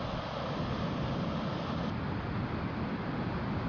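Rushing water at a hydro-electric outflow: white water pouring from the turbine outlet into the river, a steady noise with no let-up. About halfway through the highest hiss dips slightly.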